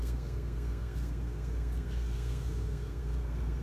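Steady low background rumble with a hum in it, carrying on unchanged, with a few faint light taps as a pottery rabbit figurine is handled on a hard tabletop.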